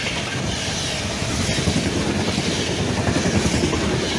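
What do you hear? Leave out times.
RegioJet passenger train's coaches running past the platform: a steady, loud rumble and rush of wheels on the rails.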